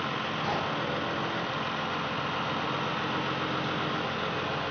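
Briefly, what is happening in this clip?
Tractor diesel engine running steadily while the front loader is worked hydraulically to uncouple and lift away from a bale grab.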